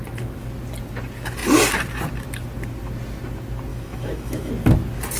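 Hands handling a foil-lined foam takeout box while hot sauce is shaken onto fried fish: a rustling swish a little under two seconds in, then a sharp knock and a short rustle about five seconds in.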